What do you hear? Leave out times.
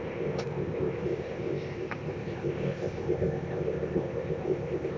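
Steady rumble and hum of a regional train in motion, heard from inside the passenger carriage.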